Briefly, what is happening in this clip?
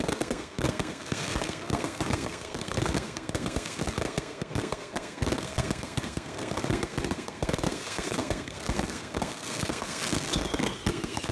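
Aerial fireworks barrage: a dense, rapid stream of bangs and crackle from shells bursting overhead.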